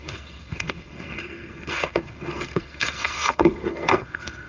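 Small cardboard box and paper packaging being handled: soft rustling and crinkling, a longer rustle about three seconds in, then a single sharp click just after four seconds, the loudest sound.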